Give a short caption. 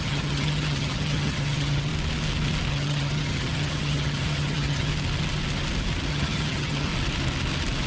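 Heavy rain on a moving car, heard from inside the cabin.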